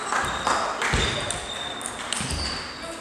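Celluloid-type table tennis ball clicking sharply against the table and bats in a rally or serve, with a few low thuds and background voices in the hall.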